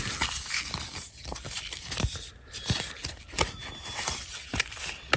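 Cardboard box and folded paper instruction leaflet being handled: faint rustling and crinkling with scattered small clicks and taps.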